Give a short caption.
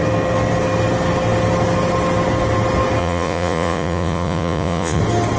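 Hydraulic vertical briquetting press compacting copper chips.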